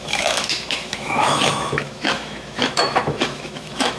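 Close-up chewing of a gwamegi roll wrapped in a green stalk: irregular crisp clicks and crackles.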